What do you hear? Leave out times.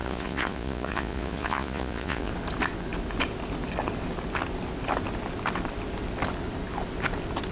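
Eating sounds: a person chewing food, with many small, crisp crunches and clicks following one another.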